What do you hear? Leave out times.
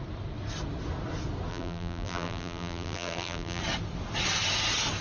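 Automatic car wash heard from inside the car: repeated bursts of water spray and brushes working over the body and glass, above a steady low rumble.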